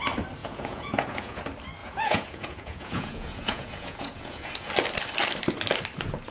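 Capuchin monkey giving a few short, squeaky chirps while plastic snack pouches and their cardboard box crinkle and rustle as they are pulled out, with the busiest crackling from about four and a half to five and a half seconds in.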